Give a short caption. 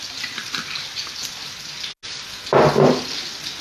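Sausage-meat patties sizzling as they fry in oil in a pan, a steady hiss, with a few short knocks.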